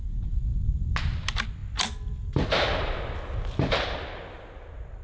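.22 LR Ruger 10/22 Tactical rifle firing CCI Mini Mag hollow points: two shots about a second apart, each with a long echoing tail. They follow a few lighter, sharper cracks.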